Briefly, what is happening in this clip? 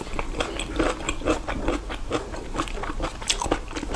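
Close-miked eating of raw shrimp marinated in chili sauce.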